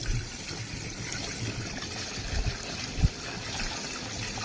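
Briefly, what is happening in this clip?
Clear liquid pouring in a steady stream from a plastic jerrycan into a galvanized metal funnel, splashing into the funnel, with a few soft low bumps.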